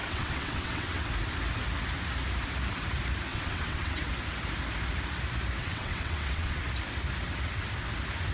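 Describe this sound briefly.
Steady outdoor wash of noise with a low, fluttering wind rumble on the microphone.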